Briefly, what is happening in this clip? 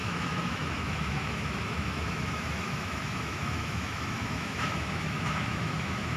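Steady traffic noise from cars running and moving slowly through a mall's drop-off forecourt, a continuous low engine hum under a wide hiss.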